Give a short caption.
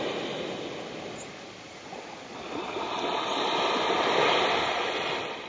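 Small waves lapping onto a sandy beach.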